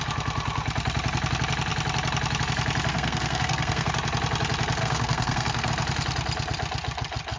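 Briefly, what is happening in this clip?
Walk-behind tiller's Ruggerini engine running steadily.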